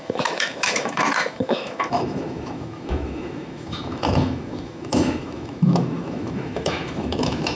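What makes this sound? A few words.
cordless drill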